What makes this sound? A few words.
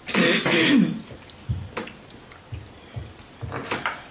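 throat clearing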